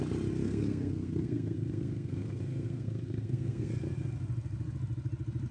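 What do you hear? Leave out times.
Motorcycle engines running at low speed, labouring up a rough, rocky dirt trail.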